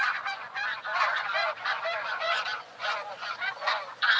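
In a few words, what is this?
goose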